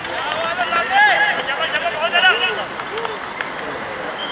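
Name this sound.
players' voices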